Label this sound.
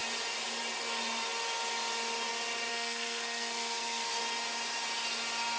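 chainsaw sawmill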